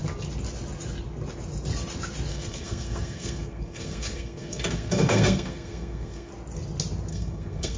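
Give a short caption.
Kitchen faucet running into a steel sink while crabs are scrubbed clean under the stream, with splashing water.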